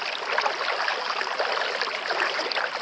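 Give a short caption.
Steady running water of a stream, an unbroken babbling and trickling with no pauses.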